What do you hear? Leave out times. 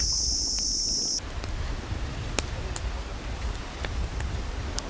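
Outdoor ambience: a steady, high insect drone over a low rumble.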